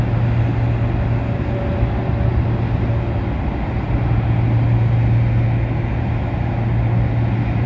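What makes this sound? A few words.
mechanical hum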